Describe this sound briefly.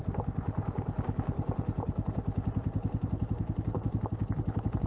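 Royal Enfield Meteor 350 motorcycle's single-cylinder engine idling with a steady, even beat.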